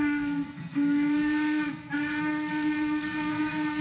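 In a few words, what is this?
steam whistle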